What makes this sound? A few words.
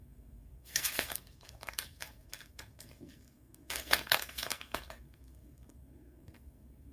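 plastic bag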